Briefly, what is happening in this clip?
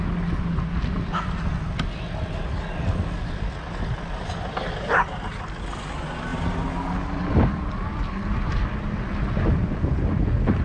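Wind buffeting the camera microphone on a moving bicycle.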